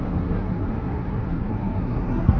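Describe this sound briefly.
Steady tyre and engine noise of a car driving along a winding paved road, heard from inside the cabin, with a few faint clicks.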